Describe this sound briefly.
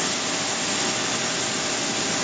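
Mazak Space Gear 48 CNC laser cutter running while it cuts sheet steel: a steady, loud hiss with several steady hum tones from the machine.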